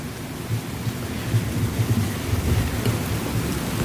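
Microphone handling noise: irregular low rumbling and rustling as a handheld microphone is passed to an audience member and gripped, louder through the middle.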